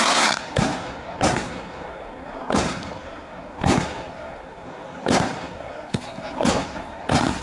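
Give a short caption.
Aerial firework shells bursting overhead: about a dozen sharp bangs at uneven intervals, each trailing off in a short echo.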